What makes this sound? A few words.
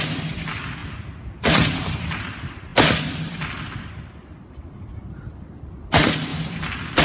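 rifle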